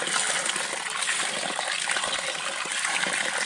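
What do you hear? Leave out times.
Water gushing steadily from a trailside water source on a mountain trail. The source is running strong, with plenty of flow to collect.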